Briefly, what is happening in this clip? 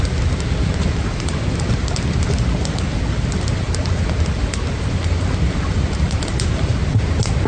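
Food being chopped: scattered single taps.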